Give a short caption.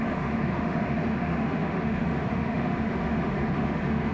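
Tugboat's diesel engine running steadily under towing load: a loud, unchanging drone with a steady hum.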